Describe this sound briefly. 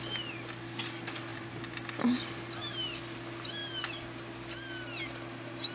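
Two-week-old kittens mewing.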